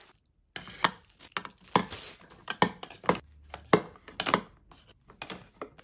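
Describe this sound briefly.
Clear plastic wrapping crinkling and being torn while new silicone kitchen utensils are unpacked, with light clicks and knocks as the utensils are handled. The rustling comes in irregular spells.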